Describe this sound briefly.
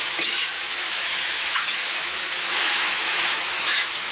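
Pork belly cubes sizzling in hot oil and caramelised sugar in a wok as they are stir-fried, with a metal spatula scraping against the wok now and then.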